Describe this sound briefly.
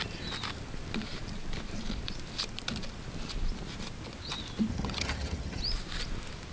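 Campfire of dry branches crackling, with irregular sharp snaps and pops.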